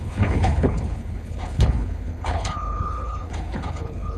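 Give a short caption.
Cat 256C skid steer's diesel engine working under hydraulic load as its rock grapple lifts broken concrete.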